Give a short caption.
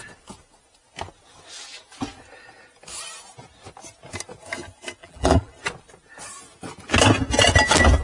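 Clunks, knocks and rattles of hardware being handled and refitted in a car's spare-wheel well. They come in several separate bursts.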